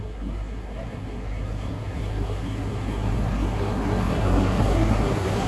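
A GWR Castle class High Speed Train (class 43 power car with Mark 3 coaches) approaching and running through the station: a steady low engine hum with wheel and rail noise that grows louder, peaking about four and a half seconds in as the power car and coaches pass close by.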